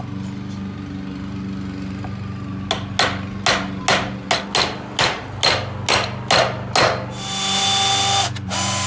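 A hammer drives nails into a thin wooden birdhouse roof panel: about ten sharp strikes, two or three a second. Near the end, a power drill runs in two short whirs about a second each.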